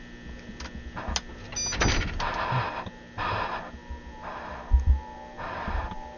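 A person breathing heavily in ragged breaths, about one a second, over a steady electrical hum. Low bumps run through it, the loudest about four and a half seconds in, and there is a sharp click about one and a half seconds in.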